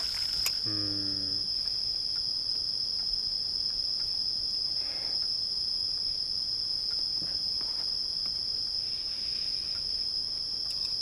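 Steady, high-pitched chorus of night insects chirring without a break. A brief low hum sounds about a second in.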